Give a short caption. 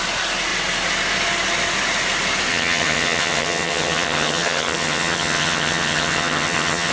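Car engine idling steadily with a rapid, regular ticking over the running noise, which the owner suspects is lifter noise.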